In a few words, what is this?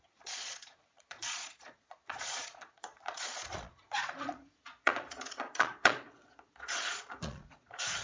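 ratchet wrench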